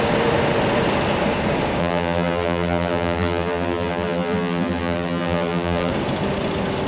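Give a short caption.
Cab noise of a Scania R500 semi truck on the move, its V8 engine running under a steady road rumble that eases off gradually.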